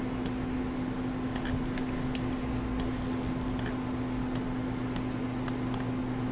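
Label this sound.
computer mouse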